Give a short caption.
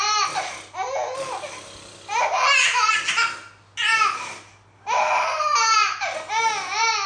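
A baby laughing in bouts: five or so runs of high-pitched, quickly wavering laughter with short pauses between them.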